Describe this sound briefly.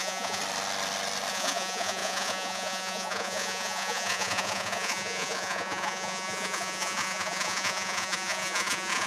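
Sonalika DI 750 tractor's diesel engine running hard and steady under load as it pulls a double harrow, with crowd voices over it.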